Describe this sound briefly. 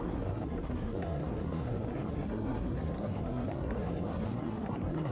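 Steady highway road and wind noise from a vehicle moving at speed, with wind buffeting the microphone.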